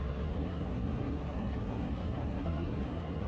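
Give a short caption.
Niagara Falls' water running as a steady roar, one unbroken rushing rumble heaviest in the low end.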